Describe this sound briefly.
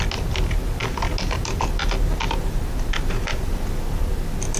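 Typing on a computer keyboard: a few scattered keystrokes.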